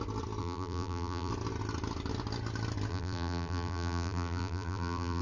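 Yamaha 115 hp two-stroke V4 outboard running steadily on a flush hose, now running good after its carburetors were reworked.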